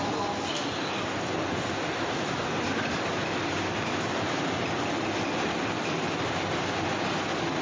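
Steady rushing background noise, a hiss with a rumble under it, with no voice and no clear pitch.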